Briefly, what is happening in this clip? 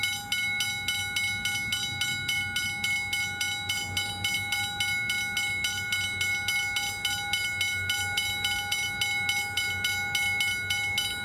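Level crossing warning bell ringing in a rapid, steady repeat as the crossing lights flash.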